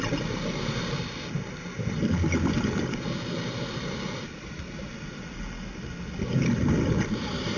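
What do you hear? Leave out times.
A scuba diver breathing through a regulator, recorded underwater.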